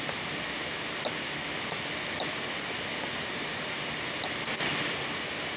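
Computer mouse clicking while selecting and dragging a keyframe: six short, sharp clicks, the last three in a quick run near the end, over a faint steady hiss.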